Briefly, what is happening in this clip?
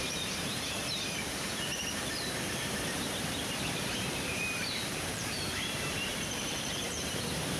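Steady splashing of an artificial waterfall running down a rock face into a pond, with many small birds chirping over it again and again.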